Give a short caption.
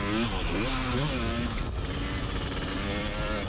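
1999 Honda CR250R's single-cylinder two-stroke engine revving hard and falling back over and over while the bike is ridden.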